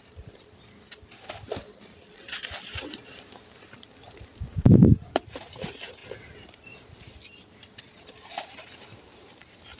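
Dry, crumbly sand-cement block squeezed and broken apart by hand, gritty crackling with loose sand pouring down. One loud crunch about halfway through, followed by a sharp click.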